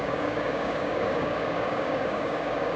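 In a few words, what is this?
backhoe loader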